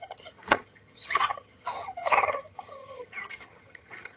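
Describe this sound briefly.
Squeaky, high-pitched chipmunk-like voices and giggles from breathing helium out of a balloon, with a few sharp clicks.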